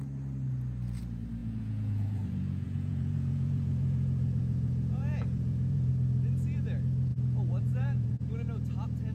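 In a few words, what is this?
car engine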